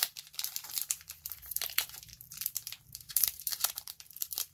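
Foil Pokémon booster pack wrapper crinkling and rustling in the hands, a dense run of small irregular crackles.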